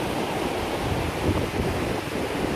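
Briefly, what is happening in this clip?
Clear mountain stream running over a shallow, rocky bed: a steady rush of water.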